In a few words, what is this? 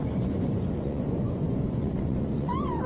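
insects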